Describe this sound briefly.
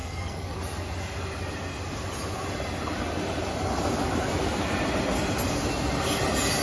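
CSX freight locomotive's multi-chime air horn sounding the grade-crossing signal.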